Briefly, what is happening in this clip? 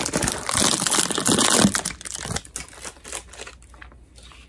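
A foil chocolate wrapper being crinkled and crumpled in the fingers.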